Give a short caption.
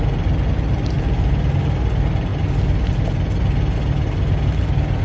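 Steady low rumble of an idling heavy diesel truck engine. A few short sharp clicks of metal hooks come over it as a rubber spider bungee is unhooked from a tire chain.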